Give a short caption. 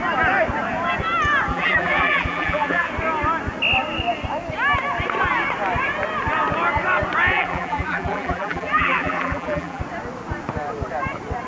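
Many high children's voices shouting and calling out at once on a youth soccer field.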